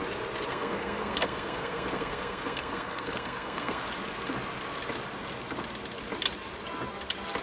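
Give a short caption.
Steady rain and wet-road tyre noise inside a moving Suzuki Jimny's cabin, with a faint steady engine hum.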